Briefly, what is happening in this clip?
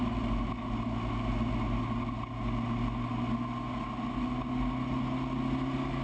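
Spec Racer Ford's four-cylinder engine running under load.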